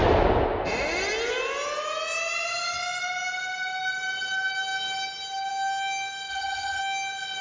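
Hockey goal siren winding up from a low pitch over about two seconds, then holding one steady wail, signalling a goal. In the first second, a loud burst of noise fades out as the siren starts.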